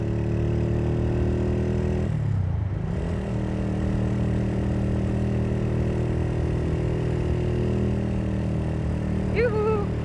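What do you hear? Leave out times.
Suzuki Thunder 125's single-cylinder four-stroke engine running under throttle on the move.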